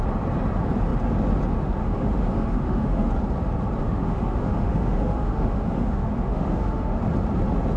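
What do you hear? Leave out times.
Car driving, heard from inside the cabin: steady road and engine noise. In the first part, tyres hiss on a rain-soaked road.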